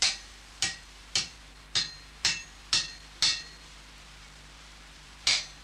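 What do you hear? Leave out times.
Blacksmith's hand hammer striking a piece of metal on an anvil, each blow ringing briefly.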